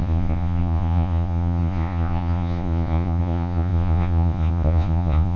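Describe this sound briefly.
Boat engine running with a steady low drone, with small clicks from shellfish being handled and eaten on top.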